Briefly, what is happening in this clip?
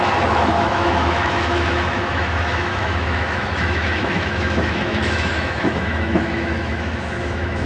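Amtrak passenger train running on the rails: a steady rumble with wheels clacking rhythmically over the track.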